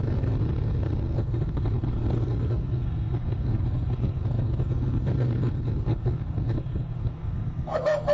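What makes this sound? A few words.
wind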